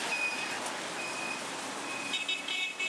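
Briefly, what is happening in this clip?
Street traffic noise with vehicle horns.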